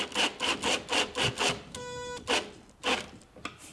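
Cordless 14.4 V impact driver driving a screw through the cajon's plywood front panel into the box, in a run of short hammering pulses, about four a second. A brief buzzing tone sounds about two seconds in, followed by two more pulses.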